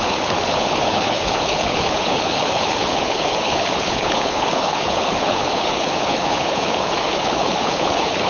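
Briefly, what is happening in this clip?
Steady rain falling, an even hiss with scattered faint drop ticks.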